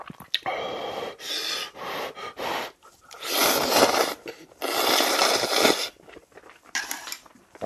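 Spicy instant ramen noodles being slurped. Several short slurps come first, then two long ones about three and a half and four and a half seconds in.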